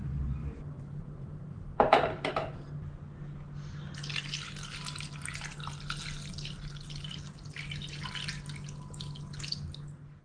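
Water poured from a jug into a glass saucepan over raw chicken pieces, splashing steadily from about three and a half seconds in for some six seconds. A few sharp clinks come about one and a half seconds in, and a steady low hum runs underneath.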